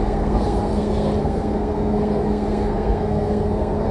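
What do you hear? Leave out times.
Steady running noise inside a moving passenger train carriage: a constant low rumble with a steady hum from the traction beneath.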